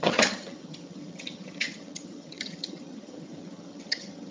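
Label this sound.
plastic wrapper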